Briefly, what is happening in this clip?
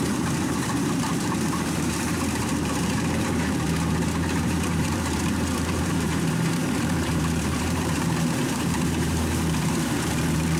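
Kubota DC-70 combine harvester's diesel engine and threshing machinery running steadily under load while harvesting rice, a constant even drone.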